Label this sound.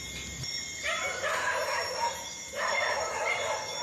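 rooster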